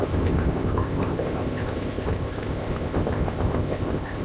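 Speedboat running fast over open water: a steady, loud rush of wind buffeting the microphone, mixed with engine and water noise from the hull and wake.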